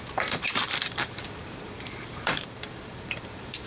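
Scattered sharp clicks and taps, about half a dozen, from small pocket knives and objects being handled at a table, the loudest about two and a half seconds in.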